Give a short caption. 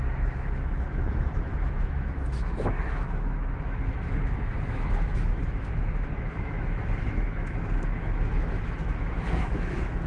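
Car driving along a paved road, heard from inside the cabin: a steady rumble of engine and tyre noise.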